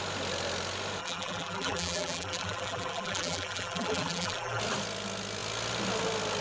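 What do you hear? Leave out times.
IMT 540 tractor's diesel engine running hard under heavy load as it drags a loaded trolley out of soft, rutted ground, with sharp knocks at intervals.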